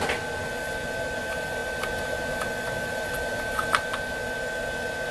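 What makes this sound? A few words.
shop vacuum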